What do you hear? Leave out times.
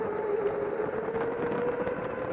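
Go-kart motor heard from on board while lapping.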